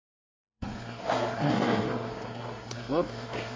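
Olympic barbell loaded to 110 kg being cleaned: after a second of silence, a loud rush of noise about a second long as the bar is pulled and caught, over a steady low hum.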